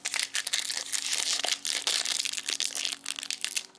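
Foil wrapper of a trading-card pack crinkling and crackling as it is handled and opened, a dense run of quick crackles.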